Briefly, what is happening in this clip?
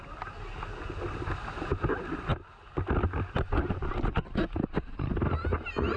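Water rushing down a rocky cascade and churning around the bathers, with splashes striking the action camera.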